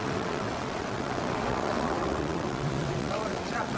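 A loud, steady rushing noise with people's voices over it, a few words near the end.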